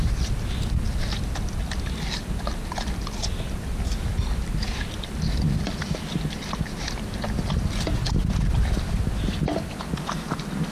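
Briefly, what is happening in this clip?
Siberian husky puppy biting and chewing into a slice of watermelon: a run of wet crunches and clicks.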